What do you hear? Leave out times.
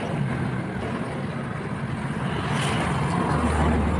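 Road traffic.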